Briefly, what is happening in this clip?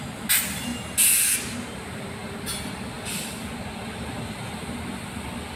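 Pair of coupled electric locomotives hauling a goods train past at low speed: a steady rumble of wheels and running gear, broken by several short sharp hisses.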